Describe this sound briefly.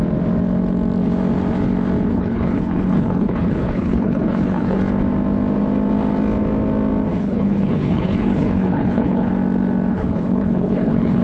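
A dirt bike engine running at steady cruising speed, heard from a camera on the bike itself, with wind rumbling on the microphone.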